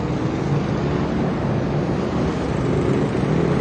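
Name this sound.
vehicle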